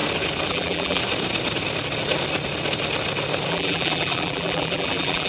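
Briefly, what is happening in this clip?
Sprint car engines idling and running at low speed, a steady rumble heard from inside the open cockpit as the cars sit and roll slowly in line.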